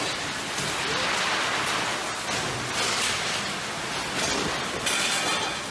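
Loud, steady rush of a severe windstorm with torrential rain: strong wind and driving rain beating down.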